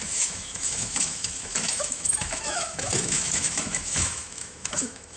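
American bully puppies wrestling in a plastic kiddie pool of wood shavings: claws scraping and shavings rustling, with a few short puppy yips and whines.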